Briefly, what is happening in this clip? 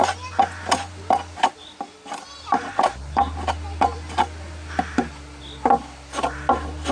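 Hand saw cutting a wooden board.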